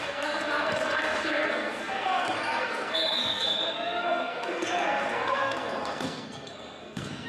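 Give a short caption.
Volleyball match in a large, echoing gymnasium: many voices talking and calling out throughout, with occasional sharp knocks of the volleyball being struck and hitting the hardwood floor.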